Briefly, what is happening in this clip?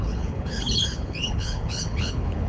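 Bird calls: a few separate sharp calls.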